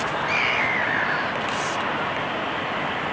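A bird calling over steady outdoor background noise: one drawn-out falling call about half a second in, and another beginning near the end.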